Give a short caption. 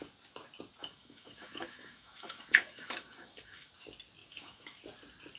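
Wooden chopsticks and spoons clicking irregularly against ceramic bowls and plates while two people eat soup, with short bursts of slurping and eating noises.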